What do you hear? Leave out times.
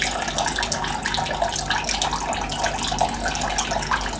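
Homemade tabletop waterfall fountain running: thin streams of water trickling and splashing down the rock tiers into a shallow pool, a steady patter.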